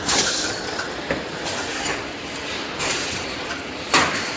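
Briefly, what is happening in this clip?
Automatic L-sealer shrink-wrap packaging machine with collator running.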